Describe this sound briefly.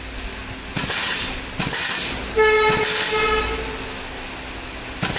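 Pneumatic wire-stripping and terminal-crimping machine cycling.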